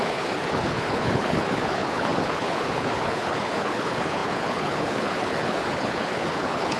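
Very heavy rain pouring down in a steady, even hiss.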